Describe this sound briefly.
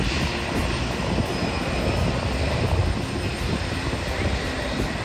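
Airliner's engines running loud and steady as it passes.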